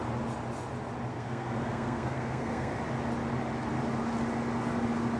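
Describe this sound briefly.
Motorboat engines running as boats pass in a line, a steady drone whose pitch drifts slowly up and down.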